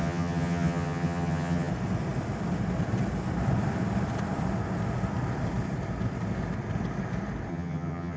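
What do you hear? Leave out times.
Steady road and engine noise inside the cabin of a car cruising on a highway.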